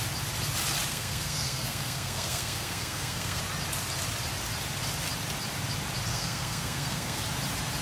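Outdoor ambience: a steady low hum, with faint crinkly rustling of a plastic bag handled by a monkey. A faint high chirp repeats about twice a second through the middle.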